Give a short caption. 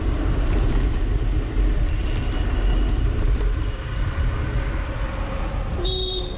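Wind rushing over the handlebar-mounted camera's microphone, with road noise from a bicycle rolling along a wet street.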